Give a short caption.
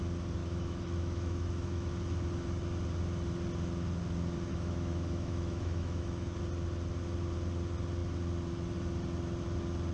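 A single-engine light plane's piston engine and propeller running steadily in flight, heard from inside the cabin as a constant low drone with wind noise.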